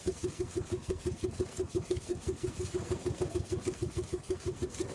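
Small outrigger boat engine running steadily, an even, rapid pulsing of about nine or ten beats a second.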